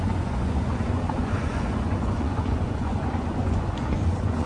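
Wind rumbling on the microphone over steady outdoor street ambience, with a few faint ticks near the end.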